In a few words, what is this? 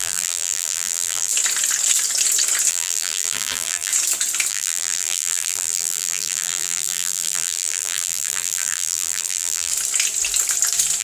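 frying food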